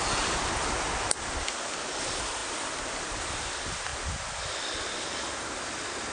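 Steady wind noise outdoors, an even hiss with no other clear source, broken by a single sharp click about a second in.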